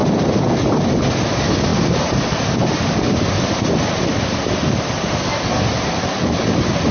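Small waves breaking and washing up onto a sandy beach, with wind buffeting the microphone.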